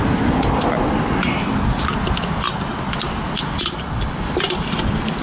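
Aluminium soda cans being handled and tipped out, giving a scatter of short, irregular clicks and taps over a low wind rumble on the microphone.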